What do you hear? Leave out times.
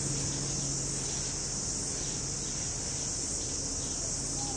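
Insects chirring in a steady high-pitched chorus with a faint regular pulse.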